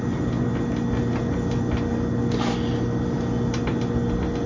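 Light ticks and a brief scuff about two seconds in as the plastic alarm unit is handled and pressed onto the wood to stick it on, over a low steady hum.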